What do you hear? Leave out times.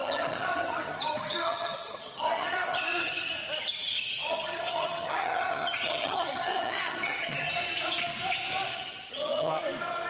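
A basketball being dribbled and bounced on a hardwood gym floor during live play, with indistinct players' voices calling out.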